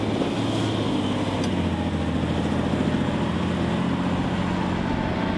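Tatra 815 TP 6x6 truck's diesel engine running hard and steady under load as it drags a weighted pulling sled.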